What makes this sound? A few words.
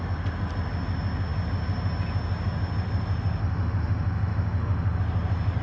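diesel locomotive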